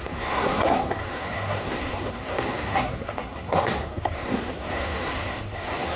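Plastic cups being shuffled on a floor mat: soft sliding and rustling with a few light knocks as they are set down, the loudest about one second and three and a half seconds in.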